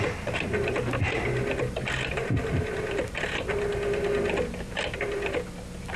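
A telephone being dialed: irregular runs of light mechanical clicks.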